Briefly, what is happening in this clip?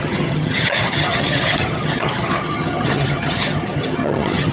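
Scissors cutting slits in folded chart paper, with a few sharp snips.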